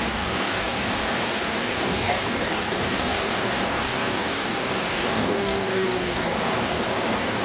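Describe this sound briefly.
La Fortuna waterfall pouring down its cliff: a loud, steady rush of falling water.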